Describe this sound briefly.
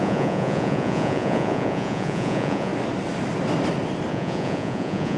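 Two New York City subway trains, an R62A and an R142, pulling out of an underground station side by side on adjacent tracks: a steady, loud rumble and clatter of steel wheels on rail.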